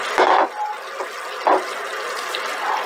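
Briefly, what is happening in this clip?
Tomato curry sauce bubbling in a stainless steel pan as a wooden spoon stirs in chopped tomatoes and peppers.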